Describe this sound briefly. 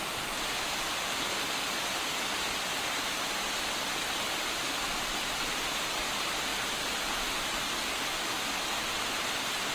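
Small waterfalls cascading over boulders in a rocky stream: a steady, even rush of splashing water.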